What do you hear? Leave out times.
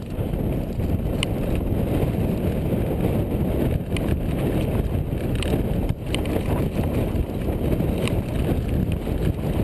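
Mountain bike descending a rough rocky trail: a steady loud rumble of tyres and suspension over stones, with frequent sharp knocks and rattles from the bike and rocks striking it.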